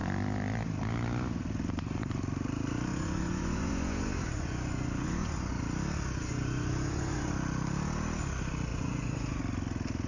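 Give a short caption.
Off-road motorcycle engine heard from the rider's own bike.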